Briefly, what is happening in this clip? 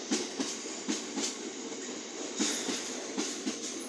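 Freight train tank wagons rolling past at close range: a steady rolling rumble of steel wheels with a constant run of clicks and knocks as the wheels pass over rail joints.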